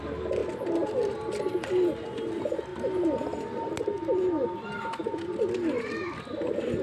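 Andhra high flyer pigeons cooing over and over, the coos overlapping one another, with a sharp click about three and a half seconds in and another near the end.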